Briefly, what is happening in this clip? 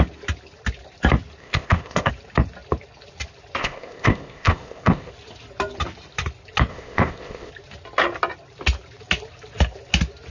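Heavy chopping knives striking bamboo strips, shaping them into stakes.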